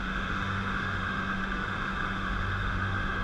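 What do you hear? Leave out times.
Top80 single-cylinder two-stroke paramotor engine and propeller running steadily in flight, heard close up from the frame.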